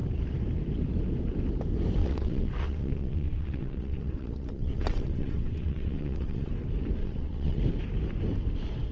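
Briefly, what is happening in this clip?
Wind buffeting the microphone of a camera on a mountain bike, over the rumble of its 29er tyres rolling on a gravel trail, with a few sharp clicks from the bike as it rides over bumps.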